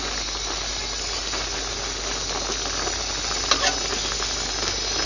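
Fish curry with spinach boiling in a wok, bubbling and sizzling steadily. A metal spatula stirring through it gives a few light clicks against the pan.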